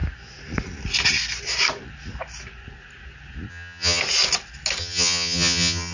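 Pages of a picture book being handled and turned: soft paper rustling with a few light taps, the rustle louder about three and a half seconds in and again near the end.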